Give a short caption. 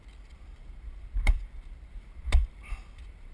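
Oak wood being chopped by hand.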